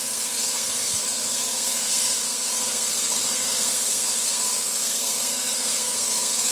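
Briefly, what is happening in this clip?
Sandblasting gun hissing steadily as compressed air drives abrasive against masked glass to etch it.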